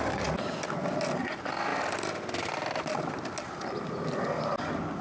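Skateboard wheels rolling on concrete, with several sharp clacks of the board hitting the ground: about a second in, then twice around three seconds in.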